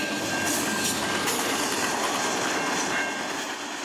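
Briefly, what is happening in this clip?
Double-stack intermodal container freight train rolling past.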